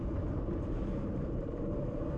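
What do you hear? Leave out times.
Steady rushing of wind and road noise from travelling downhill at speed, loud and unbroken, with a faint hum running through it.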